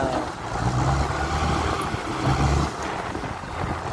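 Diesel engine of a tractor-mounted sugarcane grab loader running under load, its low note swelling and easing a few times as the crane arm works the cane.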